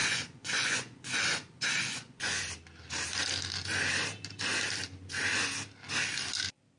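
Aerosol spray-paint can hissing in quick short bursts, about two a second, then cutting off abruptly near the end.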